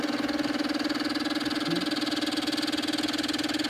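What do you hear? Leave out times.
Milling machine cutting a dovetail in a metal block: the spindle motor gives a steady hum over the noise of the cutter chewing through metal.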